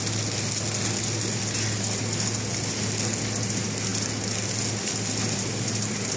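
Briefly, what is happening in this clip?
KT 600 flow-wrap packing machine running steadily while wrapping magazines in continuous film, with no cutter strokes. It makes a constant motor hum under an even mechanical hiss and rattle.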